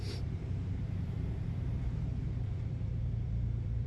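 Transperth bus's engine and drivetrain heard from inside the cabin while it drives: a steady low hum that builds slightly. A short hiss comes right at the start.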